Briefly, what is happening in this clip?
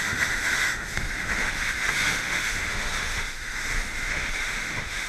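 Water rushing and spraying along the hull of a fast-moving inflatable boat.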